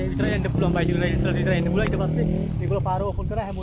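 A motorcycle engine running steadily under a man's talk, dying away about two and a half seconds in.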